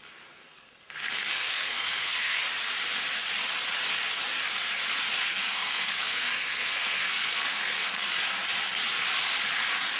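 A long chain of dominoes toppling on a wooden floor, the tiles clicking down so fast that they blur into a steady hiss. It starts faint and gets much louder about a second in.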